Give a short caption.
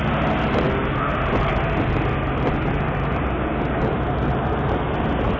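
Utility boat's engine running steadily under way, a loud, even low drone.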